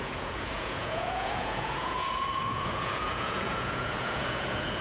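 Electric drive of an automated stacker forklift (AGV) running, its motor whine rising slowly in pitch as it gathers speed, over a steady hum.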